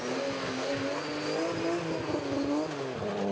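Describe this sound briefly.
BMW E36 3 Series rally car's engine worked hard through a corner, revving up and dropping off again and again as the throttle comes on and off.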